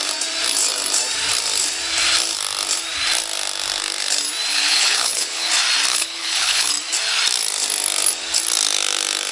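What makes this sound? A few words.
demolition hammer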